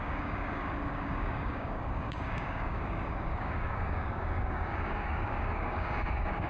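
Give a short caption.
Steady outdoor traffic noise from a nearby road.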